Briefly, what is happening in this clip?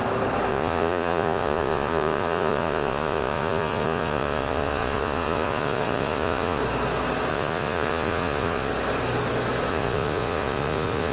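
Diesel shunting locomotive KD55 103 running under load as it pulls a string of loaded tank wagons away and past, its engine drone continuous.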